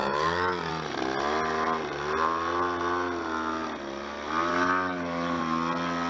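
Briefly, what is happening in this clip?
DLE-111 twin-cylinder two-stroke gasoline engine of a 107-inch Pilot Edge radio-controlled aerobatic plane in flight, its pitch rising and falling with throttle changes and passes through 3D manoeuvres.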